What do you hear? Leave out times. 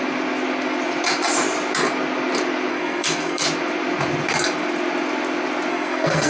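Aluminium pressure cooker lid being handled, turned and lifted off the pot: a series of sharp metal clinks and knocks.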